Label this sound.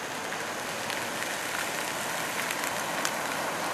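traffic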